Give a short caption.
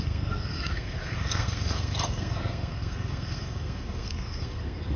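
Long-tailed macaque biting and chewing a piece of crisp fruit.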